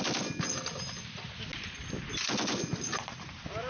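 Soviet DShK heavy machine gun, firing 12.7×108 mm rounds, loosing two short bursts about two seconds apart.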